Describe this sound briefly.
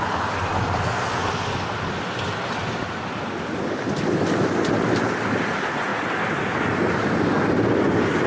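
Twin-engine jet airliner's engines at takeoff power, a steady rumble, with wind buffeting the microphone.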